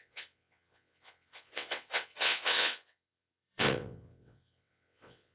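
Tools and metal parts being handled on a workbench: scattered clicks, then a quick run of loud knocks and clatter about two to three seconds in, and one heavier clunk near four seconds whose low ring dies away over about half a second.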